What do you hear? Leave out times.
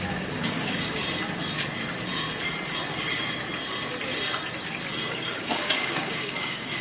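Chicken pakoda deep-frying in hot oil in an iron kadai: a steady high sizzle with crackling, while a metal skimmer stirs the pieces and scrapes against the pan.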